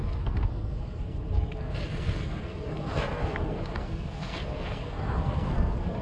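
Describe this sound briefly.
Wind buffeting the microphone over water lapping and splashing against a kayak hull on choppy water.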